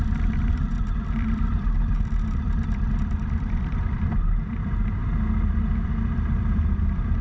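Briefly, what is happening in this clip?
Motorcycle engine running as the bike rides slowly through turns.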